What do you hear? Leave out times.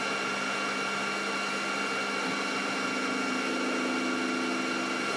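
Metal lathe running steadily, turning a large metal disc with a cutting tool against its face: a constant hum and whine of the motor and gearing.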